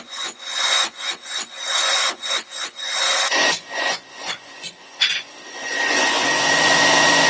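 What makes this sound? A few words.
scraping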